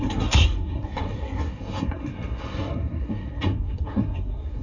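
A door opening, with a sharp latch click about half a second in, then a couple of softer knocks and clicks over quiet room noise.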